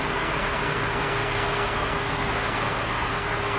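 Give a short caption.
Fire engine running steadily at high revs, its pump supplying the hose lines, with short hisses of air a few times.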